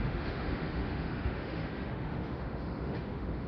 Soundscapes > Nature
This is a sound extracted from my original video that captures the raw beauty and authenticity of everyday suburban nature: 🌳 A mix of trees gently dancing in the wind ☁️ Swiftly moving clouds, with sunshine rising and falling on the leaves 🐦 Birds perching and singing throughout 👩‍👦 Kids and mom playing in the garden 🚗 Passing cars on the nearby road 🚉 Ambient sounds from the tram station close by 💨 Strong wind rustling through the trees 🚁 A helicopter passing overhead 🐄🐎 Various animal sounds — birds, cows, horses, and more Enjoy this 3:30 hours of uncut, unedited ambience filmed from a balcony overlooking a suburban, forest-like backyard with my phone (Samsung Galaxy s22). Whether for relaxation, study background, sleep ambience, or simply mindfulness, this sound provides an authentic slice of suburban life with forest vibes. Thank you and enjoy!